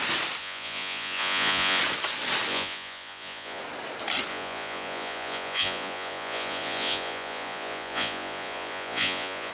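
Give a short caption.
A machete chopping through brush and thin stems.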